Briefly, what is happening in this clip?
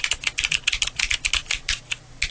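Continuous fast typing on a GMMK Pro mechanical keyboard with Glorious Raptor linear switches and Glorious Polychroma keycaps: a dense stream of key clacks.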